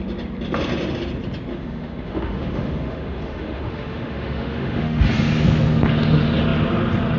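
Single-decker diesel bus engine running at a stop, a steady low drone that grows louder in the second half, with a short sharp hiss of air about five and a half seconds in.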